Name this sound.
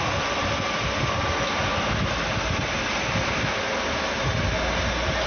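machinery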